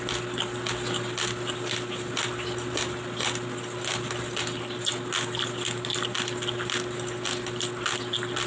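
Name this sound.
chewing rice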